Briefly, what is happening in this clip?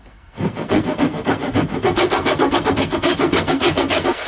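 A blade sawing back and forth through thick reinforced cardboard in rapid strokes.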